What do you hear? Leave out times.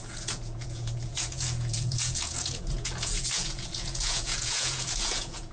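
Foil wrapper of a Topps Chrome trading-card pack being torn open and peeled back by hand.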